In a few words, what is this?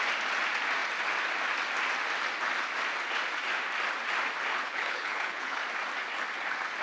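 audience applause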